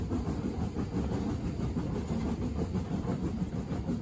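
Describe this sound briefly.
Heritage railway coach running along the line, heard at an open carriage window: a steady, loud rumble of wheels on the rails.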